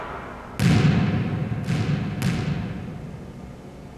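A basketball bouncing on a hardwood gym floor: one loud bounce about a second in, then two softer bounces coming closer together, each ringing out in the echo of the empty gym.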